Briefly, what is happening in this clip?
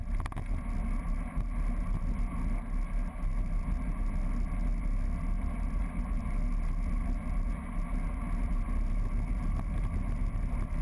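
Wind buffeting a bike-mounted action camera's microphone while riding: a loud, steady low rumble.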